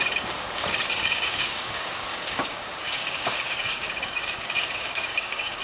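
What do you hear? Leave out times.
Narrow-gauge passenger coaches rolling past close by, their wheels clattering and clicking over the track.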